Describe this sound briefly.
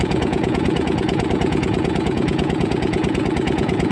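Small green diesel engine of a wooden river fishing boat running steadily, a fast, even beat of firing strokes.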